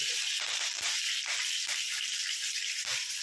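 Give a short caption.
Pomfret fish pieces shallow-frying in oil in a nonstick pan: a steady sizzle.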